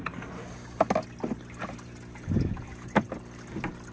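Plastic lid of a Craftsman 30-gallon storage tote being unlatched and lifted off, a series of clicks and knocks with a heavier thud about two and a half seconds in. A steady low hum runs underneath.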